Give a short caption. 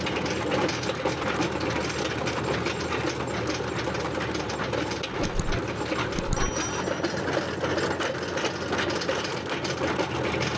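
Tractor-mounted earth auger boring a pole hole in dry soil: its drive runs steadily under load with a fast mechanical chatter.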